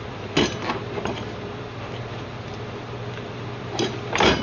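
A few sharp metal clicks and knocks from the motorcycle's front wheel hub and axle parts being fitted by hand: one click about half a second in, then two near the end, the second a louder clack.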